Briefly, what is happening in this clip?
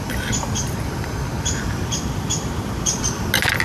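Scattered sharp clicks and knocks of camp cooking gear being handled: a wooden spoon against a steel canteen cup, a plastic container lid being taken off, vegetables going into the cup and a can being picked up, over a steady low background.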